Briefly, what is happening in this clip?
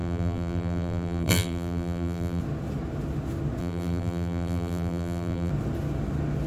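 Light clinks and scrapes of a utensil against a stainless steel bowl of sushi rice as the rice is scooped and handled.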